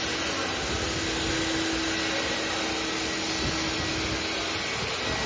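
Corded walk-behind scrubber dryer running: a steady whir of its brush and suction motors, with a steady hum that drops out near the end.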